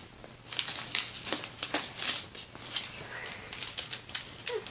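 Small plastic packets of diamond-painting drills crinkling as they are handled and laid down on a canvas, in short irregular crackles.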